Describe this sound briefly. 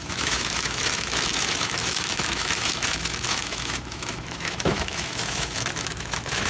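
Plastic poly mailer crinkling and rustling as a wrapped package is pushed into it and the bag is handled.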